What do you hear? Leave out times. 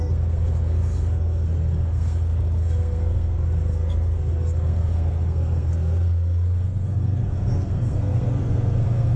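Caterpillar 120H motor grader's diesel engine running steadily, mostly a deep low drone.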